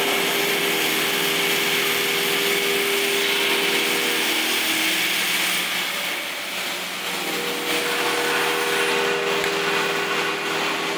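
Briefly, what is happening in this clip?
Oxy-fuel cutting torch on a CNC cutting machine, hissing steadily as it heats and pierces a steel plate.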